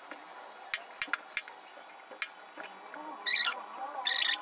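A kitchen knife cuts through a peeled raw potato on a plastic cutting board. About five sharp knocks of the blade hitting the board come first, then two longer rasping slices through the potato, one at about three and a half seconds and one near the end.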